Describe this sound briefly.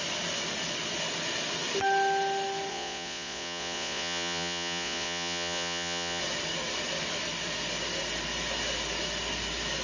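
Band sawmill running and cutting through a log: a steady hiss with a thin high whine.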